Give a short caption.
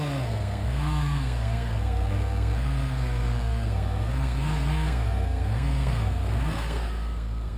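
Engine running hard and revving up and down over and over.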